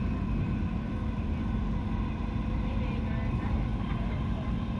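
Dubai Metro train running on its elevated track, heard from inside the carriage: a steady low rumble with a constant hum.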